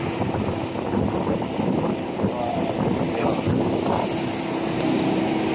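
Wind buffeting the microphone over the steady hum of a vehicle engine running.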